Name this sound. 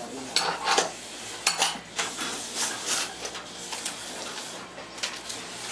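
metal tools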